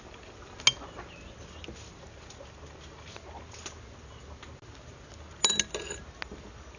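Metal spoon clinking against a soup bowl: a sharp clink at the start, another about half a second in, and a quick cluster of clinks near six seconds, over a faint steady background.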